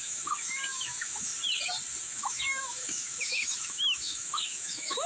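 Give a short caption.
A flock of ducks and other poultry crowding in to feed, calling with many short, high, overlapping peeps and chirps.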